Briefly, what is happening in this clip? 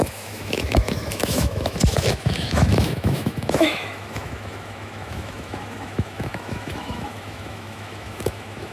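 Irregular clicks, knocks and handling noise as a disc is set into a DVD player's tray and the phone recording it is moved about, with a few footstep-like thuds.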